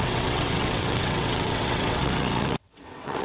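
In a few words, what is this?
bandsaw mill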